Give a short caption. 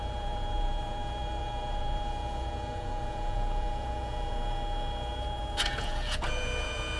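Canon Selphy CP1300 dye-sublimation photo printer at work.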